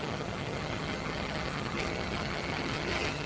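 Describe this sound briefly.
Several school bus engines running hard in a demolition derby.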